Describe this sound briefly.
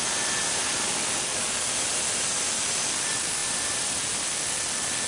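UV coating and curing line for flooring panels running: a steady, loud, even machine noise with faint high whines that come and go.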